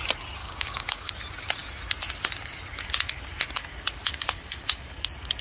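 Irregular sharp crackles and ticks, several a second, from handling a self-heating meal pouch in its white paper heater sleeve.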